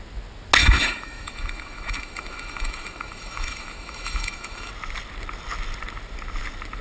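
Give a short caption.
Shotgun shots at close range.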